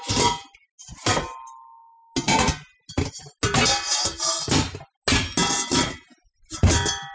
Sound effects > Objects / House appliances
pots-stacking
Metal pots clanging as they are placed inside one another. Recorded with Zoom H6 and SGH-6 Shotgun mic capsule.
pot, clink, sliding, metal, kitchen